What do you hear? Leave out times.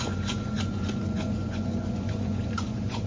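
Raccoons crunching and chewing dry pet kibble, a scatter of small crisp cracks throughout.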